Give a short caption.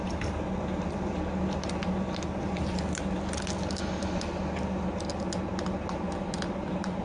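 Small clicks and light scraping from a precision screwdriver and fingers working on an opened smartphone: screws driven into the midframe and flex-cable connectors snapped onto the board.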